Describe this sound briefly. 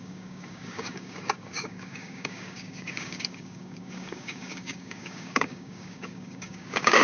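Hands working at the GoPro Hero 3's plastic packaging to unscrew the camera from its mount: scattered clicks and rustles.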